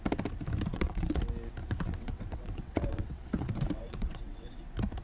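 Typing on a computer keyboard: quick, irregular runs of keystrokes.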